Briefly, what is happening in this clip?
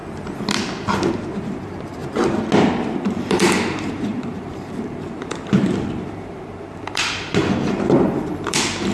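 Laser-cut plywood model-kit parts being handled and pressed together by hand.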